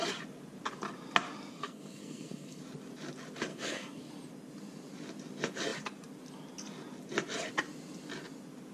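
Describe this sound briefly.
Chef's knife cutting a raw fish fillet into chunks on a plastic cutting board: irregular knocks of the blade on the board, with soft scraping strokes as it slices through.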